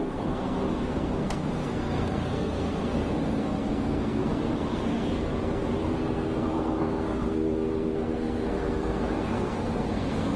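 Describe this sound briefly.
Motorcycle engine running steadily in third gear at about 55–65 km/h, with wind noise and other motorcycles of a big group ride close around it.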